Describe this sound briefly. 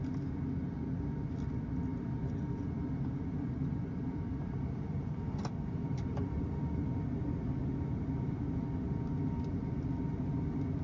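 Pilatus PC-12's single PT6A turboprop engine and propeller heard from inside the cabin while taxiing.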